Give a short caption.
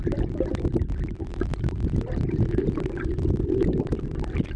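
Rushing stream water heard from underwater.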